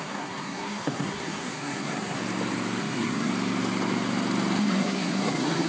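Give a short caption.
Car driving at highway speed, heard from inside the cabin: steady road and tyre noise.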